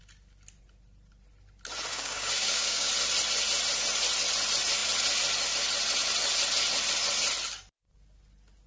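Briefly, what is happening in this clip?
Small electric motor in a LEGO Technic gear rig, switched on and off by remote.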